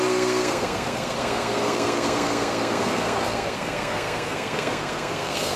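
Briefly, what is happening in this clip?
Small motorcycle engine running while riding in traffic, its pitch climbing several times as it accelerates and falling as it eases off, over steady wind and road noise.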